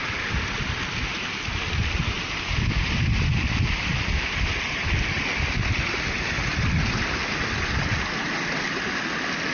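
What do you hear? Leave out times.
Small waterfall and cascading mountain stream rushing steadily over rock.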